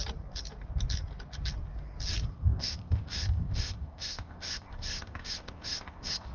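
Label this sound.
ratchet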